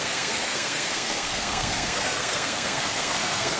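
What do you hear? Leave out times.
Shallow stream running over stones and gravel, a steady rush of water.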